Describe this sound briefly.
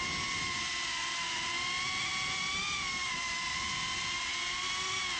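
FPV drone's brushless motors and propellers whining, as picked up by the onboard GoPro.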